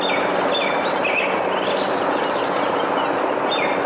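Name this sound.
songbird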